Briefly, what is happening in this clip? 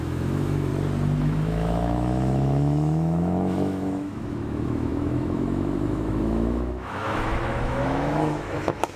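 Performance car engines revving hard as they accelerate through the gears. The pitch climbs, drops at each shift and climbs again, over and over.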